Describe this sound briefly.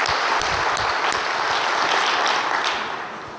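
Audience applauding.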